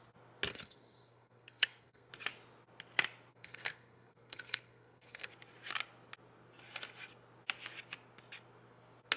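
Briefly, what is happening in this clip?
Small board game pieces being dropped and set into the compartments of a black plastic insert tray.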